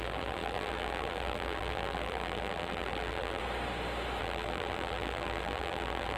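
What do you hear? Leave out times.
Hot air rework station blowing from its handheld nozzle onto a graphics card's circuit board to heat its components: a steady rush of air with a constant whine running through it.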